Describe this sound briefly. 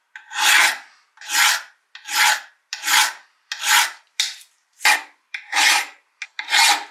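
Hand file scraping across the steel jaws of an old wrench held in a vise.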